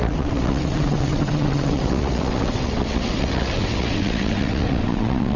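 Motorboat running at speed: steady engine sound under wind buffeting on the microphone and the rush of water off the hull, the engine note stepping lower about halfway through.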